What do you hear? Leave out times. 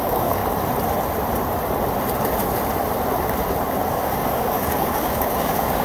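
Steady rushing of water pouring from a fish ladder's outlet over a concrete wall into the sea, an even noise without breaks.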